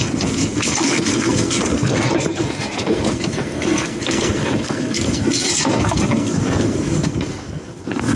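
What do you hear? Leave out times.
Water sloshing and splashing in a bass boat's livewell as bass are handled in it, in irregular bursts.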